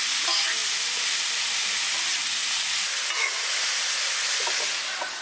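Boneless parrot fish pieces with onion and tomato sizzling on a hot flat griddle while being stirred and turned with a spatula: a steady frying hiss with faint scrapes of the spatula. The sizzle eases slightly near the end.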